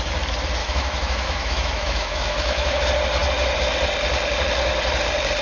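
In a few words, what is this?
car engine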